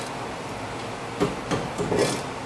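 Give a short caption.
Socket wrench being worked on the 13 mm rear brake caliper mounting bracket bolts to break them loose: scattered metal clicks and clinks.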